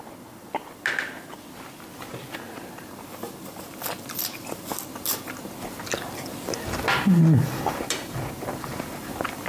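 A man biting into and chewing slices of Tashkent 'torpedo' melon, its firm flesh crunching, which he judges slightly underripe. There is a short hum of his voice about seven seconds in.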